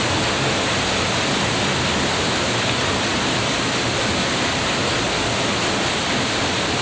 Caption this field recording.
Another recording of a water wheel. This time the wheel is inside the building. soundmap d - social ambiences, water sounds and topographic feld recordings